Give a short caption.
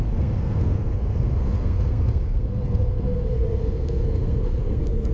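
Wind buffeting the microphone of a bike-mounted GoPro during a fast mountain descent: a loud, steady low rumble.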